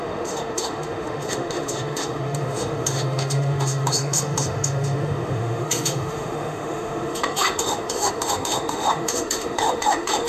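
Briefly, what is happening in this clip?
Metal cutlery clinking and scraping against a bowl as a beaten egg and vegetable mixture is stirred and scraped out into a stainless steel pan.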